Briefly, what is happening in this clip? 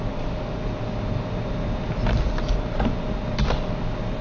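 Scattered clicks of a computer keyboard and mouse.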